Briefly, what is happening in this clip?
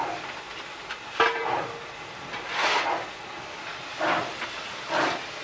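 Steam locomotive hissing steam steadily.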